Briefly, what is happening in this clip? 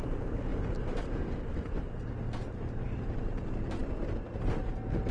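Motorcycle engine running steadily at cruising speed, with wind rushing over the microphone.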